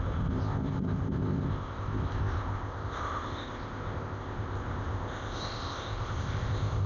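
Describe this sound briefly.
Air India Airbus A320's twin jet engines at takeoff power as it rolls, lifts off and climbs away.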